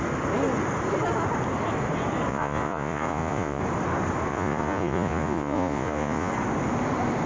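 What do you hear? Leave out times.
Busy city street traffic at a crosswalk: a steady wash of car noise with vehicles moving close by, and passers-by talking in the background.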